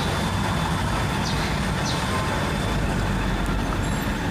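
Steady low outdoor background rumble with a few faint, short high chirps scattered through it.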